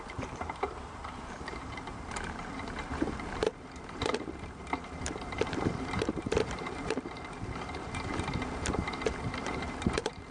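Rolling over a concrete path: a steady low rumble with irregular sharp knocks and rattles as the load jolts over the pavement, the loudest about three and a half seconds in.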